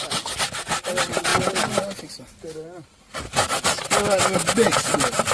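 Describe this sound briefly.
Coconut flesh being grated on a metal box grater over a steel bowl: fast, repeated rasping strokes.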